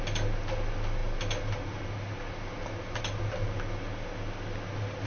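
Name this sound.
click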